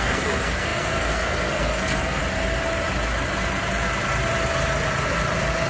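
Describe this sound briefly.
Tractor diesel engines running close by.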